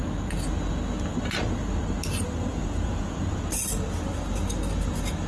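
Scattered light clicks and taps from handling a miniature steel kadai and its lid, with a cluster about three and a half seconds in, over a low steady hum.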